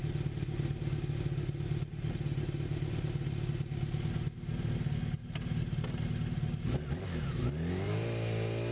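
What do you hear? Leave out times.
Honda CBR1000F Hurricane's inline-four engine idling steadily.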